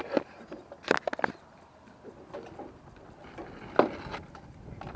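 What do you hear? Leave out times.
Irregular knocks, clanks and scraping as old roof flashing is pried and pulled loose by hand.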